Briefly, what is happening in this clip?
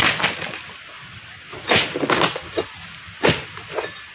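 Dodos, a chisel-bladed pruning pole, chopping into the frond bases of an oil palm.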